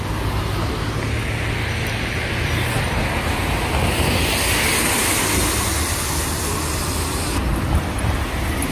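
Street traffic noise on a wet road, with a low rumble of wind on the phone's microphone. A passing vehicle's hiss swells and fades about halfway through.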